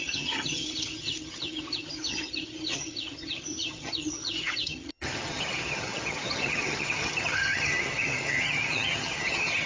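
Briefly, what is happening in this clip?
Small birds chirping and twittering in short bursts over a faint, steady low hum.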